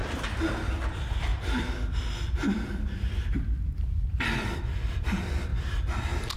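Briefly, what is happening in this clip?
A man's heavy, gasping breathing over a low rumbling drone.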